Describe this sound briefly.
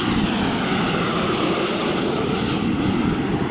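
Airliner passing close, its engines giving a loud, steady rush with whining tones that slide in pitch.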